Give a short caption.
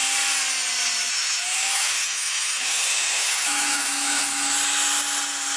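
Angle grinder with an abrasive sanding disc running steadily while the disc is worked along a steel knife blade; its pitch wavers a little as it bites.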